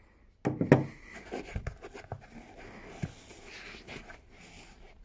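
Handling a foam-lined telescope carry case: a sharp knock and clatter just under a second in, then foam rubbing and scraping against the case with small clicks as the foam insert is lifted out.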